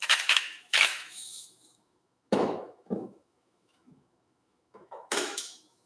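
Hand-twisted salt grinder grinding salt crystals in two short gritty bursts, then two dull knocks a little later, and one more short grinding burst near the end as pepper goes in.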